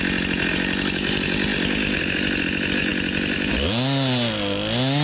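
Stihl MS 261 C two-stroke chainsaw, mounted in an Alaskan chainsaw mill, idling. About two-thirds of the way in the throttle opens: the revs climb, sag briefly, then hold high and steady.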